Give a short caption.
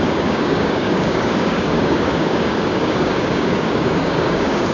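Steady rushing of a full, fast river.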